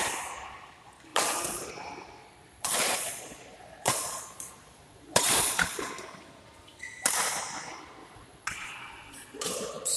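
Badminton rackets striking a shuttlecock in a doubles rally: about nine sharp cracks, roughly one every second or so, two of them close together near the end. Each hit rings on in the echo of a large hall.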